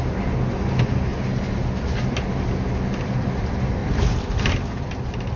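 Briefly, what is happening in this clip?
Bus-based camper van driving steadily, heard from the cab: a low, even engine drone with road noise.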